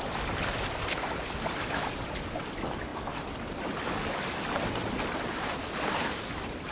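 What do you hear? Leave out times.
Wind rumbling on the microphone over rough seawater splashing and rushing around a boat's hull, with scattered short splashes.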